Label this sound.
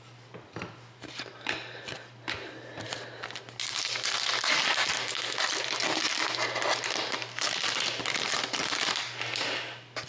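card wrapper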